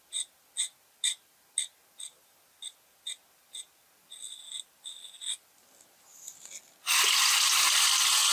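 Baili BR179 double-edge safety razor scraping stubble in short, crisp strokes, about two a second, with a couple of longer strokes after. Near the end a water tap runs for about two seconds, louder than the strokes.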